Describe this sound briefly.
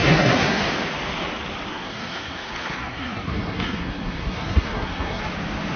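Lake Michigan waves washing on a sandy shore, mixed with wind on the microphone.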